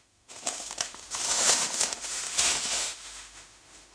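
Packaging crinkling and rustling as it is opened by hand, in an irregular run that starts about half a second in, is loudest in the middle and dies down near the end.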